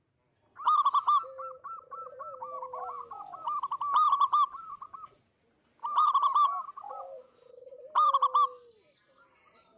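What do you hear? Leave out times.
Zebra dove (perkutut) singing: repeated phrases of rapid, staccato cooing notes, separated by short pauses.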